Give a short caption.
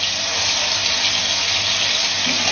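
Wet ground masala paste of onion, tomato, green chilli, garlic and coriander hitting hot oil in a kadai.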